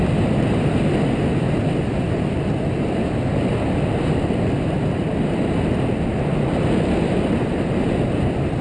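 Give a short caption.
Rushing airflow of hang-glider flight buffeting the microphone.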